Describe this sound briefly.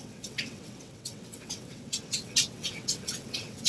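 Computer mouse clicking: a faint, irregular string of short sharp clicks.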